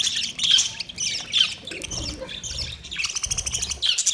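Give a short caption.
A flock of budgerigars chattering and singing without a break, many high chirps overlapping.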